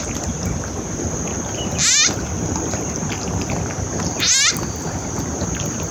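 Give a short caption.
Kodok bancet (puddle frog) giving short distress cries while a snake swallows it.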